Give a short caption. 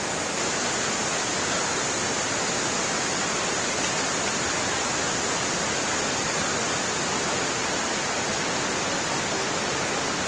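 Steady rush of a river pouring over a low, wide waterfall and down shallow rapids between rocks.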